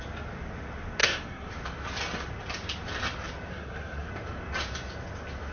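A sharp click about a second in, then lighter scraping, rustling and a second click near the end: parts and tools being handled during a side skirt extension install, over a low steady hum.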